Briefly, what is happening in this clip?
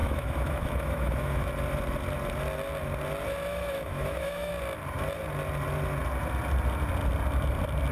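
Winged sprint car's V8 engine at racing speed, heard from a camera in the car's cockpit.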